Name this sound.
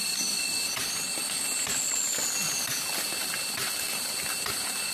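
knocking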